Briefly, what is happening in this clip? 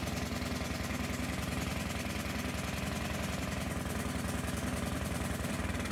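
John Deere L110 riding mower's Kohler Command 17.5 engine running very poorly, with an uneven low pulse, after starting on carb cleaner with the choke on. The mechanic suspects stale, water-laden fuel.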